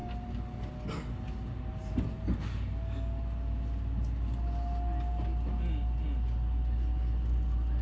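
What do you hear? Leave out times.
JR West 223 series electric train pulling away from a station, heard from the cab: a steady low hum with scattered clicks from the wheels.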